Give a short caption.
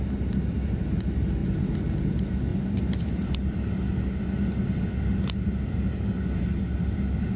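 Cabin noise of a pickup truck driving at speed on an asphalt road: a steady low rumble of tyres and engine, with a few faint clicks.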